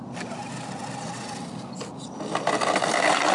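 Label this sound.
RC truck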